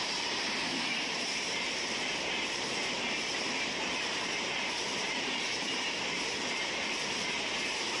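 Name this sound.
train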